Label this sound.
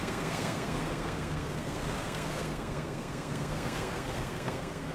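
boat engine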